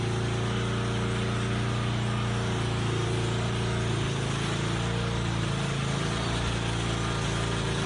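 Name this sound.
lawn mower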